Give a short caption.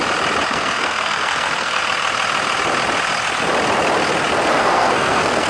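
A 2001 Dodge Ram 2500's 5.9-litre inline-six turbo diesel idles steadily, heard from outside the truck. A rushing noise lies over it and swells a few times.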